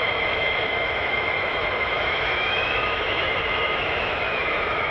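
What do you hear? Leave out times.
Twin Pratt & Whitney F100-PW-229 turbofans of an F-15E Strike Eagle with a steady high jet whine, the pitch rising and falling briefly at one point.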